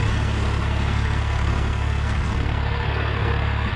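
Swaraj 963 FE tractor's three-cylinder diesel engine running steadily at low revs, below 1500 rpm, under load while pulling an 18-disc harrow through ploughed soil in first gear.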